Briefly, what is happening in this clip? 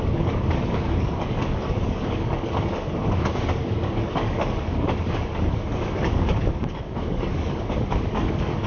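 A train running over old, poorly maintained track, heard from inside the carriage: a steady low rumble with wheels clacking irregularly over the rail joints.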